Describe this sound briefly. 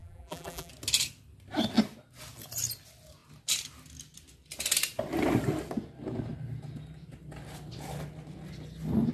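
Packing tape pulled off the roll in several short bursts and pressed onto a plastic crate, with rustles and knocks of handling, over a faint low hum.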